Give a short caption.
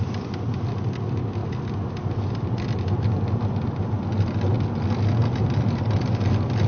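Steady low rumble of a car's engine and tyres heard from inside the cabin while it drives along a paved road.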